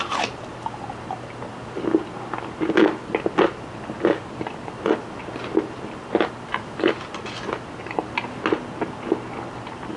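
A person eating a bite of a Hershey's chocolate nugget with almonds: a crackly bite at the start, then separate crunches from chewing the almond pieces, about one or two a second, stopping about a second before the end.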